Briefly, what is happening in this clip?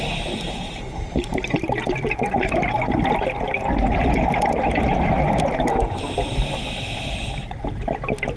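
Scuba diver breathing through a regulator underwater.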